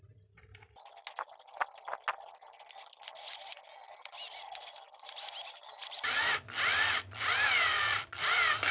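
Cordless drill driver driving screws into the plastic housing of a Black & Decker sander, running in a series of short bursts whose whine rises and falls in pitch with the trigger. A few sharp clicks come before it, about a second in.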